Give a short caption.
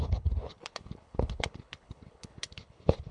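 Scraping and rustling with many sharp clicks and deep thumps.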